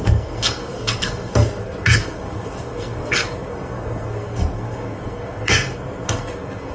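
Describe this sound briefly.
A utensil clicking and scraping irregularly against a nonstick frying pan as fried instant noodles and scrambled egg are stirred and tossed.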